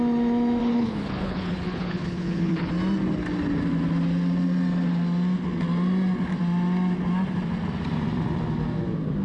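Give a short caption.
Polaris 600 Switchback two-stroke twin snowmobile engine under throttle: it climbs.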